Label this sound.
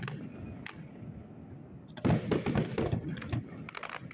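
fireworks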